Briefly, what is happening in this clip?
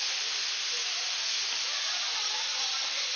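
A steady, loud hiss with no break or change, with faint voices under it.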